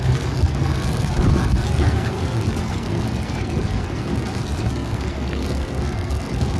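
City street ambience: a steady low rumble of traffic, with a few short thumps about one to one and a half seconds in.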